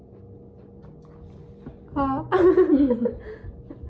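A young woman laughing briefly, about two seconds in, the laugh falling in pitch over about a second, over a faint steady room hum.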